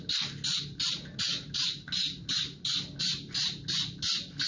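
Hand-pumped trigger spray bottle squirting a fine mist in quick, even strokes: short hissing sprays at about three a second.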